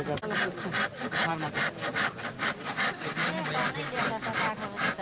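Hand saw cutting across a wooden plank in quick, even back-and-forth strokes.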